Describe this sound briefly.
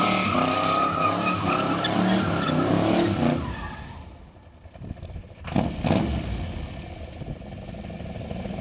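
V8 engine of a Shelby GT500 'Eleanor'-style Mustang revving hard while its rear tyres squeal through burnout donuts.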